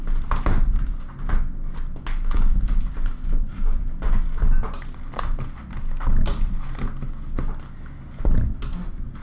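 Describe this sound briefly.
Cardboard case being opened and the trading-card hobby boxes inside lifted out and stacked.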